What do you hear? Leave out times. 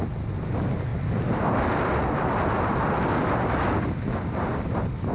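Wind buffeting the camera microphone as a snowboard rides fast through deep powder, the board hissing through the snow.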